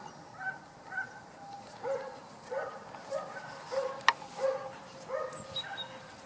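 Belgian Malinois barking repeatedly at its handler's bite cushion, roughly two short barks a second, as a working dog does when demanding the bite in protection training. A single sharp click sounds about four seconds in.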